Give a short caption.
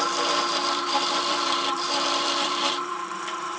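Wood lathe running with a steady motor hum while a turning gouge hollows the inside of a spinning wooden bowl blank. The cut is a rough scraping hiss that comes and goes as the tool bites and eases off.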